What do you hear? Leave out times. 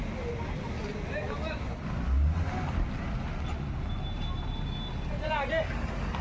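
Street traffic: vehicle engines and road noise run steadily, with a few short horn toots and scattered voices in the background.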